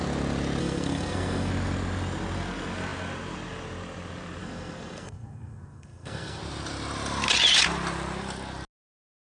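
A motor vehicle running on the road nearby, steady at first and then fading, followed by a short loud burst of mic handling noise about seven seconds in. The sound then cuts out to silence.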